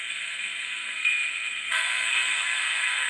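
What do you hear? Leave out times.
Sound decoder in an HO-scale Athearn Ready To Roll diesel locomotive playing diesel engine running sounds through its small speaker.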